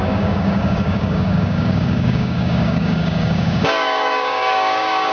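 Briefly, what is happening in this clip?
Union Pacific SD70ACe diesel locomotive approaching.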